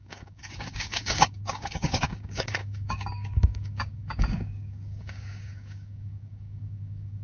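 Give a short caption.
Handling of a metal matcha tin being opened: a series of sharp clicks and taps as the plastic cap comes off and the ring-pull metal seal is pulled.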